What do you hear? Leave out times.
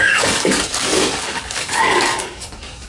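Plastic bread wrappers crinkling and rustling as they are handled and opened.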